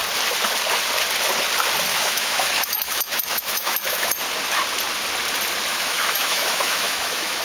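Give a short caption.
Shallow creek water running and rippling over rocks.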